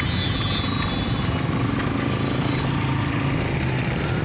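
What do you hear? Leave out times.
Motorcycle engine running steadily under way on a rough dirt road.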